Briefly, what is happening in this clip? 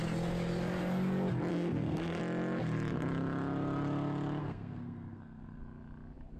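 Rally cars at full throttle on a snow-covered gravel stage, passing one after another: engines revving hard and changing pitch through gear changes, fading between cars. In the quieter stretch before the last car arrives, a quick run of sharp pops is heard.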